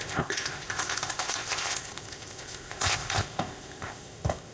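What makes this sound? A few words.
plastic packaging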